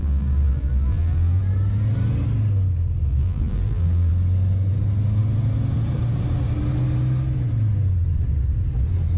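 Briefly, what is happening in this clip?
Innocenti Coupé's small BMC A-series four-cylinder engine being driven hard, its pitch climbing under acceleration and dropping back again and again as it shifts through the gears.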